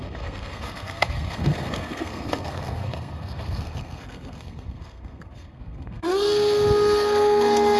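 Wind buffeting the microphone, with a few light knocks. About six seconds in, a Parkzone A-5 Icon electric model plane's motor and propeller spin up abruptly into a loud, steady whine, rising slightly in pitch at first and then holding.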